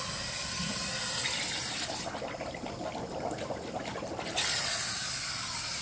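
Air at 10 psi hissing out of the water ends of a Crusader 6.0 engine oil cooler, then bubbling in a tub of water when the cooler is dunked about two seconds in, before the hiss comes back suddenly as it is lifted out. The air leaking into the water side shows the cooler is internally cracked.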